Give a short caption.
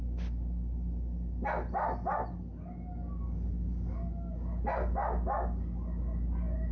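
A dog barking in short bouts of one to three barks, about eleven barks in all, over a steady low hum.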